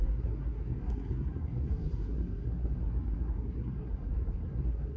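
Mitsubishi Pajero's diesel engine and drivetrain heard inside the cabin as the vehicle rolls slowly, a steady low rumble.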